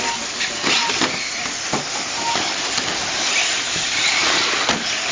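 Radio-controlled short-course trucks running on a carpet track: a steady hissing whir of motors, gears and tyres, broken by a few sharp clicks and knocks.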